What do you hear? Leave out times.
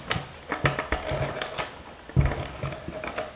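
Paper crafting by hand.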